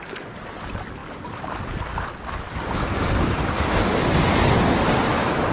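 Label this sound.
ocean waves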